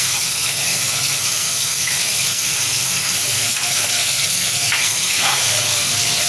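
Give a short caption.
Tap water running steadily into a kitchen sink, splashing as hands wash under the stream.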